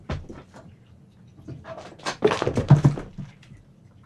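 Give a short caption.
Cats moving about and playing, heard as repeated bursts of rustling, scratching and light clicking knocks, with quiet gaps between them.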